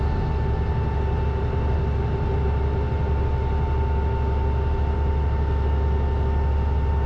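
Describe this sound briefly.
A New Flyer D40LFR diesel city bus heard from inside the cabin while under way: a steady low engine drone with a thin, steady whine above it.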